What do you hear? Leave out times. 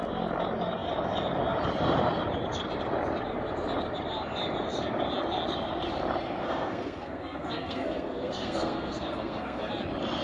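A formation of Russian military attack helicopters flying past.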